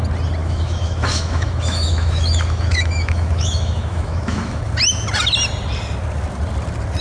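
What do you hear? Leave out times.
A flock of rainbow lorikeets chattering with short, shrill screeches while feeding on the ground.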